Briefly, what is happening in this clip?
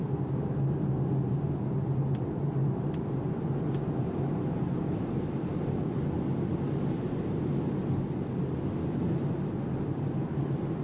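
Steady road and wind noise inside the cabin of a Polestar 2 Long Range Dual Motor electric car cruising at motorway speed, with a low steady hum underneath.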